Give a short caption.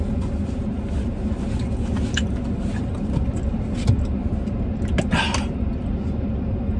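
Steady low rumble of a parked truck idling, heard inside the cab.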